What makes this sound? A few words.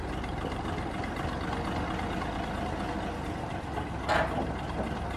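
locomotive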